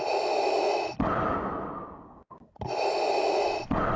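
Darth Vader's mechanical respirator breathing: two slow, hissing breaths through the mask, each about a second long and ending in a click, with a short pause between them.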